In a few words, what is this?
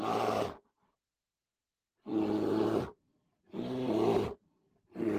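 animal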